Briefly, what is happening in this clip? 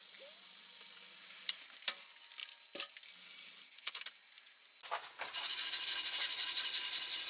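Abrasive strip pulled back and forth around a wooden birch-burl knife handle, a high rasping hiss in uneven stretches with short gaps and a few sharp clicks.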